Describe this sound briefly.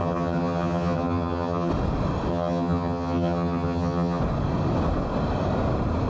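Coal hopper cars of a CSX freight train rolling past, their steel wheels on the rails making a steady rumble that keeps on without a break.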